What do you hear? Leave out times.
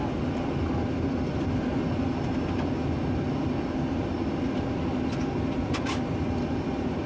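Steady Boeing 737 cockpit noise while taxiing: engines at idle with a constant hum over a rolling rumble.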